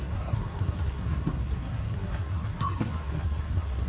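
Steady low rumble of street traffic, with motorbike engines close by.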